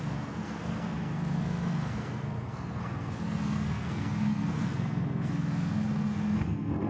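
2016 Toyota Corolla's four-cylinder engine running through a straight-piped exhaust with no muffler, giving a loud, steady low drone.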